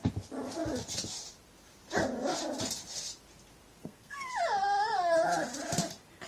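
Cavalier King Charles Spaniel puppy vocalising in short bouts: a low growl-like call, a short yip about two and a half seconds in, then a wavering, high-pitched whine lasting about a second, about four and a half seconds in.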